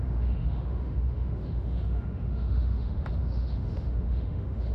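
Small birds chirping, many short quick chirps, over a steady low outdoor rumble.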